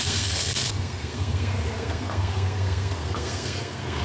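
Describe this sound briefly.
Chickpea and cabbage stir-fry sizzling in a non-stick wok as a wooden spatula stirs and scrapes it, opening with a knock of the spatula against the pan.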